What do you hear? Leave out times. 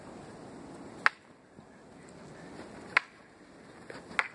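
Carved wooden practice swords clacking together in a sword sparring bout: four sharp wooden knocks at uneven intervals.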